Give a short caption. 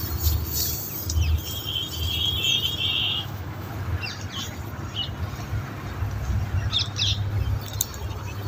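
Small birds chirping and calling.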